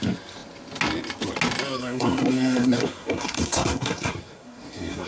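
DeWalt 20V battery packs being slid into the battery slots of a battery-powered car refrigerator, with several sharp plastic clicks and knocks as they seat.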